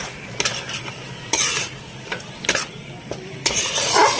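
A spatula stirring and scraping thick spice paste with yogurt in a nonstick kadai, in irregular strokes about once a second, over a light sizzle. The masala is cooking on low flame until the oil separates.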